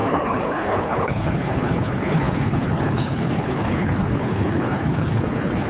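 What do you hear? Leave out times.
Steel roller coaster train, a Chance Rides coaster, rolling along its track: a loud, steady rumble of wheels on rail.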